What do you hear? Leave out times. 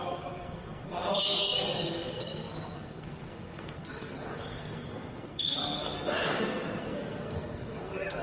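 Indoor basketball play on a wooden court: a ball bouncing with several sharp thuds, short high sneaker squeaks, and players' voices calling out, all echoing in a large sports hall.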